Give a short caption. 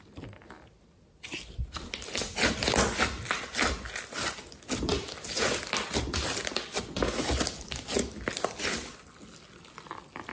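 Hands squeezing and kneading a thick mass of glossy slime with clay and foam mixed in, making irregular bursts of wet clicking and popping as trapped air is pressed out. There are short quieter pauses between handfuls.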